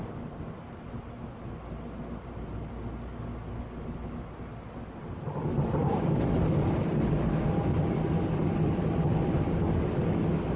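Seoul Subway Line 4 electric commuter train heard from inside the car: a steady rumble of running wheels and motors. About five and a half seconds in it becomes louder and deeper, with a faint steady whine over the rumble, as the train runs at speed.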